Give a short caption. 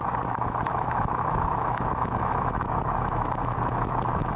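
Subaru Sambar kei truck's small engine idling steadily.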